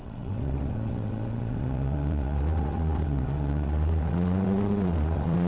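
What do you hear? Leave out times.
McLaren MP4-12C's 3.8-litre twin-turbo V8 heard from inside the cabin.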